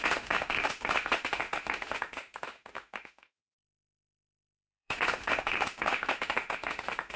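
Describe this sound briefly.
Applause.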